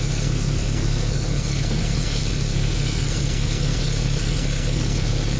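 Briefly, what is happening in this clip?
Beef tenderloin steak frying in a pan over low heat: a steady sizzle over an even low hum.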